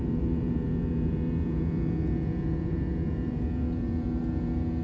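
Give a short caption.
Cabin noise of an Airbus A320 jet airliner in flight: the steady roar of its turbofan engines and rushing air, heard from a window seat beside the engine.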